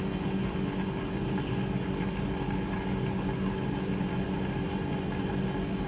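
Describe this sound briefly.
A steady low hum made of several pitched tones.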